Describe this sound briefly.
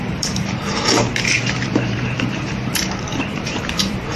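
A metal spoon clicking and scraping against a plastic cup while eating soup from it, with faint eating sounds: a handful of scattered soft clicks over a low steady room hum.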